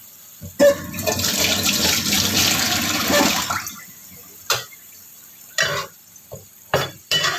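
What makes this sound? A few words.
spatula in wok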